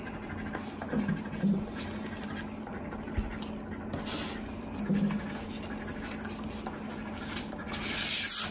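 A coin scratching the latex coating off a paper scratch-off lottery ticket in short rubbing strokes. A few brief low vocal sounds break in, the loudest near the start.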